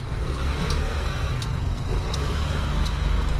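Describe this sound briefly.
Steady low road rumble of a moving car heard from inside the cabin, with scattered light clicks.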